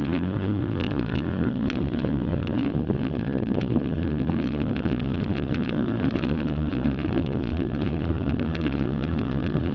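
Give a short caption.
Jet ski engine running under way as the craft speeds up and cruises, with a steady engine tone under a constant rush of water spray and wind buffeting the mounted camera's microphone.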